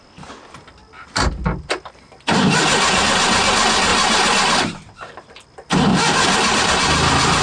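A knock, then a vehicle engine starting abruptly and running loudly for about two seconds before dying away. A second stretch of engine running starts suddenly a second later.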